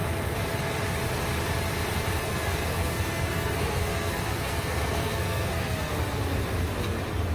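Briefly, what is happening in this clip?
Yamaha motorcycle engine running with the bike on a roller stand.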